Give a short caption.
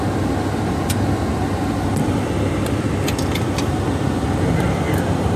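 Steady road and engine noise of a moving car, heard from inside the car.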